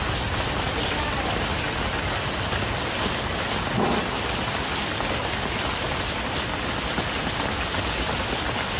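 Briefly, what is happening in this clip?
Steady rain falling, an even unbroken hiss of drops.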